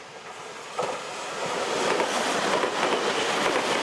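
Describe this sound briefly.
JR Freight M250 series electric freight train running through a station at speed. It grows louder as it approaches.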